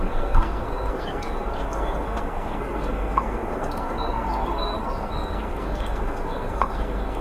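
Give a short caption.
Birds chirping outdoors, short scattered calls over a steady background hum.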